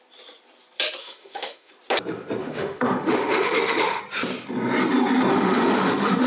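A wood chisel scraped repeatedly along the edge of glued-up plywood strips, a dry rasping scrape stroke after stroke. A single knock about a second in comes before the scraping starts.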